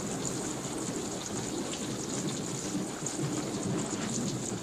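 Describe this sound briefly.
Heavy rain with rumbling thunder.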